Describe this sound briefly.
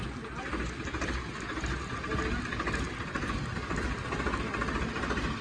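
Swaraj 969 FE tractor's diesel engine running steadily under load while it pulls a large tree log on a chain.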